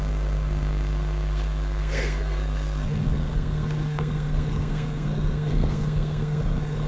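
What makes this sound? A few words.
mains hum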